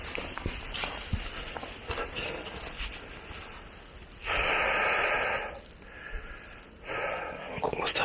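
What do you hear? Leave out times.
A hiker's footsteps on a dirt forest path as he walks uphill, with his breathing.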